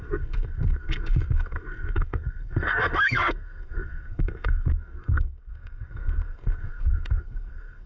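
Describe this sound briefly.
Dirt bike engine running, rising and falling in pitch over uneven riding, with a dense low rumble and many short knocks.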